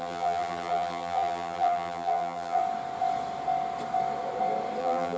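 Railway level-crossing warning bell ringing steadily, a little over two strokes a second on one tone, warning of an approaching train. In the last second or so a lower, slightly rising hum joins in as the JR Shikoku 2000 series diesel train draws nearer.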